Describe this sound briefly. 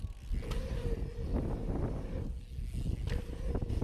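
Mountain bike ridden on concrete skatepark bowls, its tyres rolling with a steady rushing noise and a few sharp knocks from the bike.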